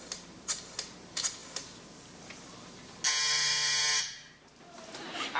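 A few sharp clicks of switchboard cord plugs being handled, then, a little past halfway, a loud steady buzz that lasts about a second and stops.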